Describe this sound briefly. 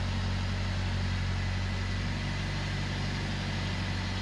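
Heavy equipment engine running steadily, its speed shifting up and down a few times.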